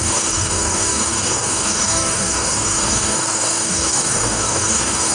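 Cordless drill running steadily, spinning a metal mixing shaft in a glass bowl of vinaigrette to emulsify it: a constant motor hum and whir with no change in speed.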